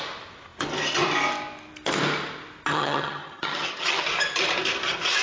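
Thin steel parts clanking together: a series of sharp metallic knocks, roughly one a second, each with a short ring, as a tack-welded steel lantern frame and its welding jig are handled.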